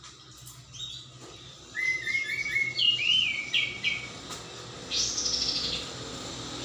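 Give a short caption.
Caged kapas tembak songbird singing in bursts of varied chirps and short whistled phrases.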